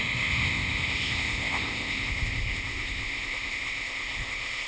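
Rushing water and wind noise as an inflatable banana boat is towed at speed over the sea, with a low steady hum underneath that stops about three seconds in.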